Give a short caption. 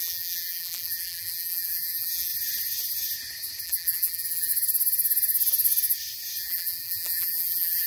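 Night insect chorus of crickets.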